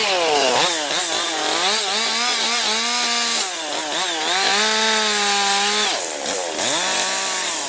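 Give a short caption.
Large two-stroke chainsaw carving into a log. The engine revs up and down over and over: its pitch sags as the chain bites into the wood and climbs again as it frees.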